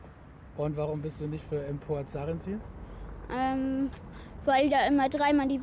zarrentin - auf dem bolzplatz
Produktion: Deutschlandradio Kultur/Norddeutscher Rundfunk 2009
Zarrentin, Germany, 8 August